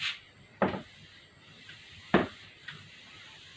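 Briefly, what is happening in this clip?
Whiteboard being wiped clean with a cloth duster.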